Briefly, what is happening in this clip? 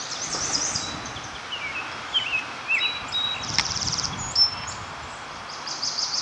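Songbirds singing in short, repeated chirping phrases, several overlapping, over a steady outdoor background hiss.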